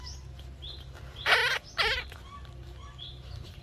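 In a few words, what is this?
monkey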